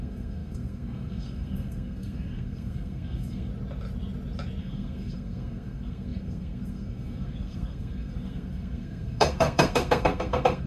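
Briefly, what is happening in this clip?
A spatula knocking rapidly against a bowl as food is worked out of it.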